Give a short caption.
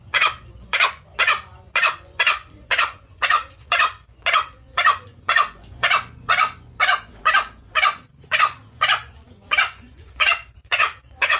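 Green junglefowl lure call.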